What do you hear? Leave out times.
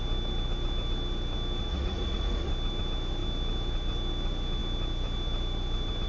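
Steady drone of an Extra 300L's six-cylinder Lycoming engine heard in the cockpit during a climb.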